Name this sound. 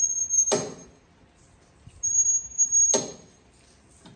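exercise machine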